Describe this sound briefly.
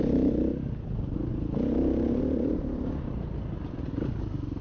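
KTM EXC enduro motorcycle engine running under constantly changing throttle while the bike is ridden over rough ground, its pitch rising and falling with each blip of the throttle.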